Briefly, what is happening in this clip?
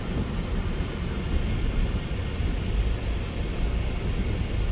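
Low rumble of a car driving through town traffic, with wind buffeting the microphone.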